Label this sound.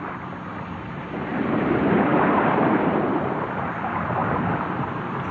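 waves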